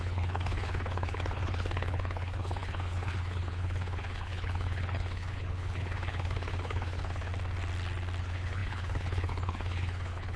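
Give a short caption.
Steady aircraft noise.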